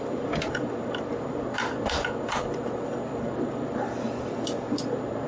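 Small sharp clicks and taps of a screwdriver and screws on the metal bracket of a DVD-ROM drive as it is screwed back on: a few faint ticks, three sharper clicks between about one and a half and two and a half seconds in, then two faint ones near the end.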